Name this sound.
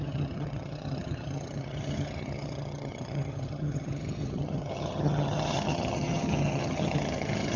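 model airplane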